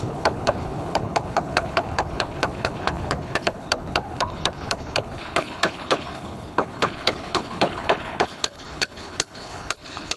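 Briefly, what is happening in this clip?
Hand work on timber.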